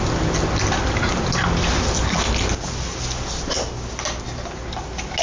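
Pomeranian chewing and smacking its lips on a soft chewy treat: a scatter of short wet clicks and smacks, with a louder cluster of clicks near the end.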